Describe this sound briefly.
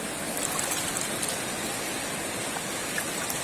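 Fast-flowing river rushing steadily over a rocky bank.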